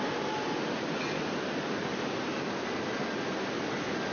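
JR 701 series electric train pulling out of a station platform: steady, loud running noise from its wheels and running gear as the cars roll past. A faint high whine sounds in the first second.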